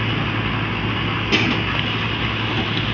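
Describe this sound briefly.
Diesel engine of an SEM 917 motor grader running steadily under working load.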